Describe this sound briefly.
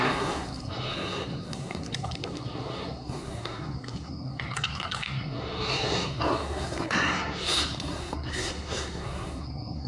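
Close-miked chewing and biting of fried chicken.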